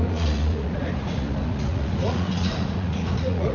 Koloniestraße, Berlin, Deutschland - Koloniestraße, Berlin - hammering and flame-cutter on the scrapyard, passers-by
Koloniestraße, Berlin - hammering and flame-cutter on the scrapyard, passers-by. Some use this narrow path as a shortcut between Koloniestraße and Holzstraße. Besides the workers on the scrapyard you can also hear some men being picked up from the nearby mosque after the mass.
[I used the Hi-MD-recorder Sony MZ-NH900 with external microphone Beyerdynamic MCE 82]
Koloniestraße, Berlin - Hämmern und Schweißen auf dem Schrottplatz, Passanten. Manche benutzen diesen schmalen Weg als Abkürzung zwischen der Kolonie- und der Holzstraße. Abgesehen von den Arbeitern auf dem Schrottplatz kann man auch einige der Männer hören, die sich vor der nahen Moschee abholen lassen, nachdem die Messe gerade zuende ist.
[Aufgenommen mit Hi-MD-recorder Sony MZ-NH900 und externem Mikrophon Beyerdynamic MCE 82]
Berlin, Germany, 12 October